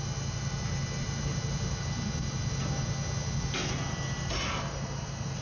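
HWH hydraulic leveling jacks on a Class C motorhome pressing down onto concrete: a steady mechanical drone of the jack system running with the Ford 6.8 L V10 engine idling. Two short noisy bursts come a little under a second apart, near three and a half seconds in.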